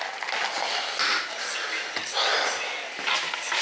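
Workshop handling noises as a paper cup of mixed epoxy is put down on a workbench: one sharp tap about a second in, then faint rustles and a few light ticks.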